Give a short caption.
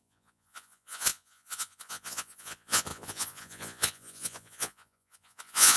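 Plastic Rubik's cube being turned fast.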